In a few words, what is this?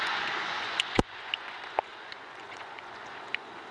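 steam locomotive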